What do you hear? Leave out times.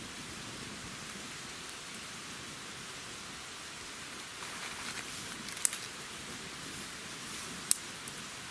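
Small wood fire catching in a bundle of dry twigs: a steady soft hiss and crackle.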